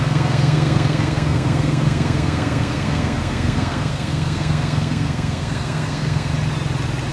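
Two small DC motors spinning plastic propellers on a homemade model boat, running with a steady hum that eases off slightly about two and a half seconds in.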